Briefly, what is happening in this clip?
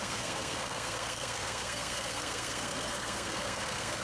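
Boeing PT-17 Stearman's seven-cylinder Continental R-670 radial engine idling just after start-up, running loud and steady with the propeller turning.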